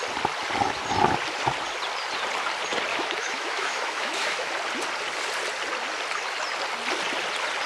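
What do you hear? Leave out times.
Small stream running steadily over a shallow gravel riffle.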